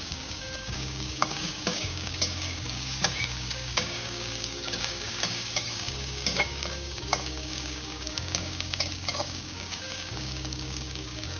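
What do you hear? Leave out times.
Fried rice sizzling in a hot wok while being stirred and tossed with a metal slotted spatula, which scrapes and clicks against the pan at irregular moments.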